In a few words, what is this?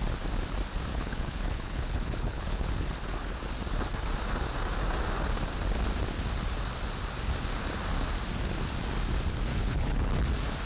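wind noise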